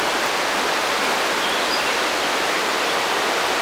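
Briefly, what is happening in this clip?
Shallow river rushing over rocks in rapids.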